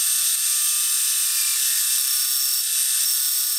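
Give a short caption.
Milling machine face-milling a cast aluminum vise jaw flat.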